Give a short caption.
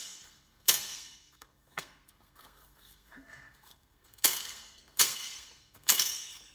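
Steel longswords striking blade on blade, each clash ringing briefly with a metallic note.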